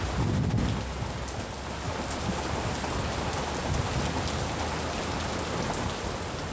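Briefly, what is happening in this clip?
Heavy rain falling steadily on a flooded street and parked cars.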